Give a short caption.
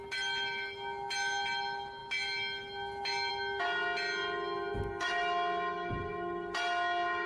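Church bells ringing.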